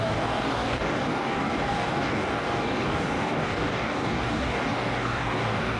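Fire engine's motor running steadily under load, with a low hum and an even rushing noise over it.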